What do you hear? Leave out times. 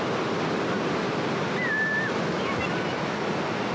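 Surf washing steadily over a rocky shore.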